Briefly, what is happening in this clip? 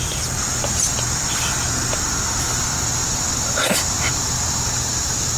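Steady high-pitched chorus of insects, with a scattering of short clicks and taps.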